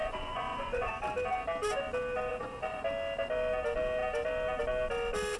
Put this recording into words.
Mechanical Horse Ride in Front of Bodega